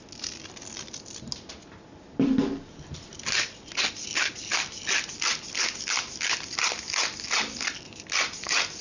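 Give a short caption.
Pepper mill grinding black pepper over the soup.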